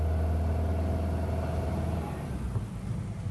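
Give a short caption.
Cessna 172 floatplane engine and propeller running with a steady hum on the landing approach, heard from the cockpit.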